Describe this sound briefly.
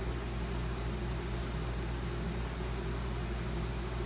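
Steady room background noise: a low mechanical hum under an even hiss, unchanging throughout.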